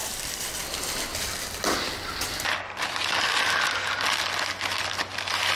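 Plastic packaging crinkling and rustling as hands open a bubble-wrap pouch and pull at a thin plastic bag, with one sharp click about one and a half seconds in and busier crinkling in the second half.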